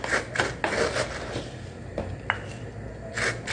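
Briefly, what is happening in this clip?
A cup scooping and scraping through dry corn flour: irregular short scrapes and taps over a low steady hum.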